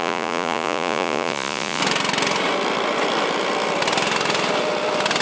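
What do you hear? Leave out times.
Small go-kart engines running hard and continuously as the karts lap the track, the engine note rising gently at times.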